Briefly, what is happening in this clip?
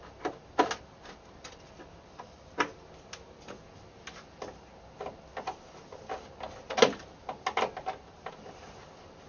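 Irregular light clicks and knocks of hands and a screwdriver working on the plastic casing of a variable frequency drive in a steel enclosure.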